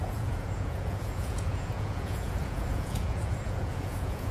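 Aldabra giant tortoises biting and chewing fresh grass and leaves, heard as a few faint, crisp crunches spaced a second or so apart over a steady low rumble.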